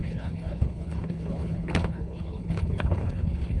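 A steady low motor hum with wind rumble on the microphone and faint voices, and one sharp knock about two seconds in.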